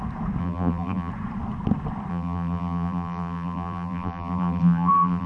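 Muffled underwater noise picked up by a submerged camera: a steady low rumble with scattered sharp clicks and knocks, and a few short wavering squeaky tones near the end.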